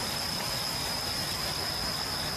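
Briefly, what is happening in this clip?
Night-singing grass insects calling together.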